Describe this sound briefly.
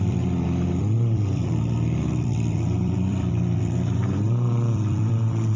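Small Suzuki 4x4's engine revving up and down over and over as it labours up a steep, muddy off-road climb.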